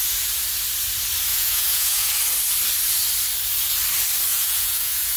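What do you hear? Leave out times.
Compressed-air paint spray gun hissing steadily as it lays on the finish coat of red paint, over a steady low hum.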